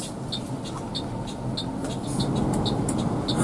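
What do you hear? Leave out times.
Cabin sound of a Mercedes-Benz OH 2542 tri-axle coach on the move.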